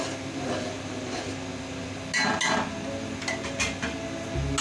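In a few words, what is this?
spoon and pot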